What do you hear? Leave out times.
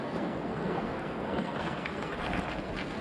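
Sea kayak moving through choppy water: a steady rush of water along the hull, splashes from the paddle strokes, and wind buffeting the microphone.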